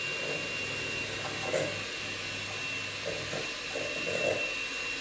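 Electric hand mixer running steadily with a high whine, its beaters whipping egg whites in a stainless steel bowl for a French meringue.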